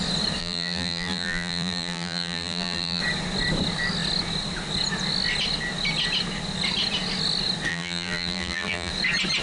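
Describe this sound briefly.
Steady high-pitched chorus of crickets or other insects trilling.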